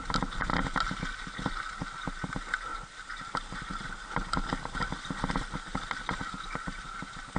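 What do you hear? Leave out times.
Mountain bike riding down a rough, muddy singletrack, with a steady run of scattered clicks, knocks and rattles as it jolts over the ground.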